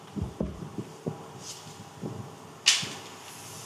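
Chalk writing on a blackboard: an irregular run of soft taps and knocks as the chalk strikes the board, with a brief scraping hiss about three seconds in.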